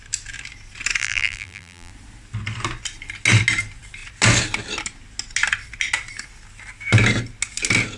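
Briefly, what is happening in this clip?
Plastic Lego Duplo bricks clicking and knocking as they are handled and pressed together. The clicks come irregularly.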